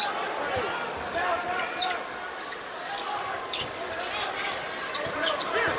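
Basketball being dribbled on a hardwood court, with sneakers squeaking and an arena crowd murmuring and calling out.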